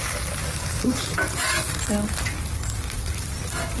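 Food sizzling on a Blackstone flat-top griddle, with a metal spatula or tongs scraping the steel cooktop a few times, the loudest scrape about one and a half seconds in.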